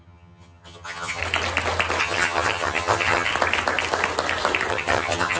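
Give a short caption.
A student band's last chord fades out.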